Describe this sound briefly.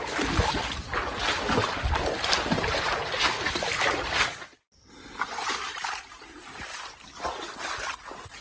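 A hiker's footsteps.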